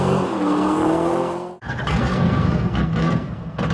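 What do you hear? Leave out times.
V8 muscle car engines revving hard and tyres squealing in burnouts.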